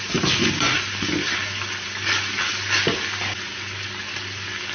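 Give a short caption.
Minced beef sizzling as it fries in a stainless-steel pan, stirred and scraped with a wooden spoon; the sizzle starts suddenly as the meat goes into the hot pan.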